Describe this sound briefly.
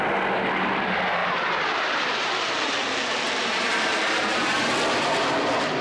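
Military jet aircraft flying low overhead: a loud jet roar that swirls and sweeps in pitch as it passes.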